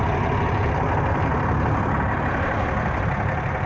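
6.7-litre Cummins diesel idling steadily, a low pulsing rumble that fades slightly near the end.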